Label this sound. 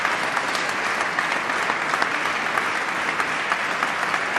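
applause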